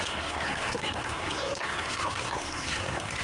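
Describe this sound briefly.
Water trickling and pouring into a metal basin as green bamboo tubes are rinsed and water runs out of them, with light scattered knocks and clatter.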